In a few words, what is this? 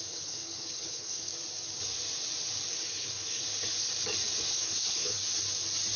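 frying onions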